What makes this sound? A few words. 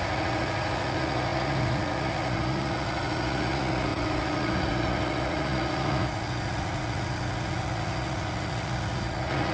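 skid steer engine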